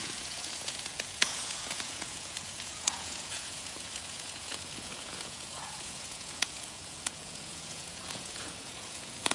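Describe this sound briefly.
Pork sizzling over hot charcoal on a grill: a steady hiss scattered with frequent sharp pops and crackles as the fat spits.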